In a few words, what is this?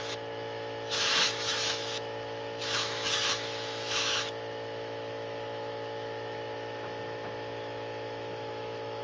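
air blow gun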